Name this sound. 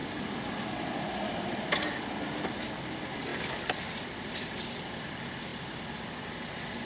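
vehicle cabin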